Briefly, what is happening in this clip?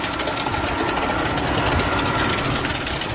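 Boom concrete pump truck's diesel engine running steadily under load while it pumps concrete through the hose.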